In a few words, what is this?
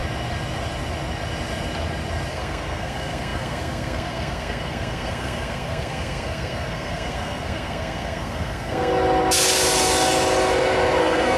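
train horn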